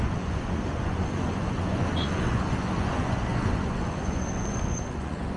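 Steady road traffic from a busy seafront road: a constant low rumble of passing cars.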